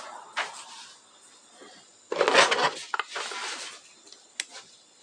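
Handling sounds of a transmission solenoid being pushed into its plastic solenoid body: a rubbing scrape about two seconds in and a few light clicks near the end.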